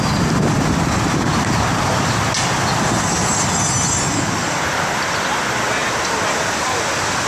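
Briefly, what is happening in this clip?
Outdoor roadside ambience.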